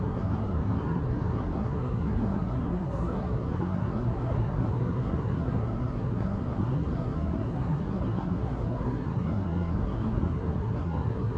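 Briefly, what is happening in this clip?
Steady cabin noise inside an Embraer ERJ-145 airliner: an even roar of its rear-mounted turbofan engines and the airflow, heaviest in the low range and unchanging throughout.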